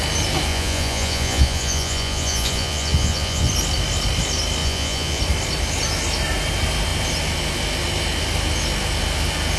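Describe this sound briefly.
A bird chirping over and over in short high calls above a steady low outdoor rumble.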